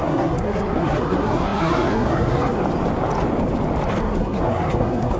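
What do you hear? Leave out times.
Steady wind rush buffeting the microphone on a moving mountain bike.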